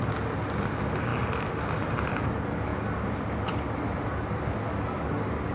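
Stick-welding arc crackling and sizzling as a vertical weld is run, cutting off abruptly about two and a half seconds in. A steady low hum runs underneath, with a single click shortly after the arc stops.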